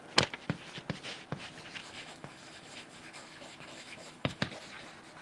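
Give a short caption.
Chalk writing on a chalkboard: faint scratchy strokes and sharp little taps as the words are written.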